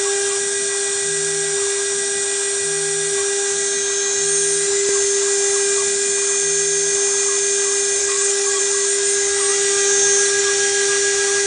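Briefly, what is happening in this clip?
Homemade CNC router's 2.2 kW spindle running at speed with a steady high whine while its engraving bit mills circuit traces into a copper-clad PCB board.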